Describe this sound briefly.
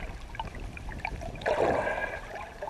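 Muffled underwater sound from a camera below the surface.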